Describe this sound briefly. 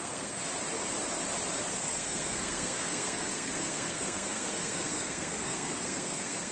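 Small sea waves breaking and washing up a sandy shore: a steady surf that swells and eases slowly in loudness.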